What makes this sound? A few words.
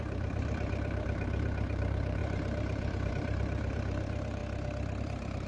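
diesel engine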